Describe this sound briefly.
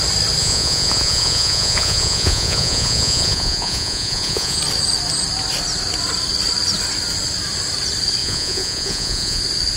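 Insects keep up a steady, high-pitched, unbroken drone.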